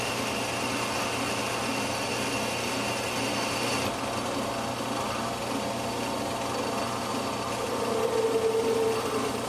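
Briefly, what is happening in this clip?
Metal lathe running with its gearing whining steadily as it turns a steel stud during a light finishing cut.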